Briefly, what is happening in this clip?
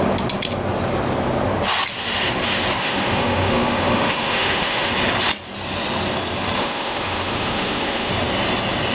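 Compressed gas hissing from the valve of an airsoft M203 grenade shell.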